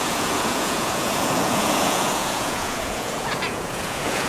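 Small sea waves washing up onto a sandy beach: a steady rush of surf that swells a little about halfway through.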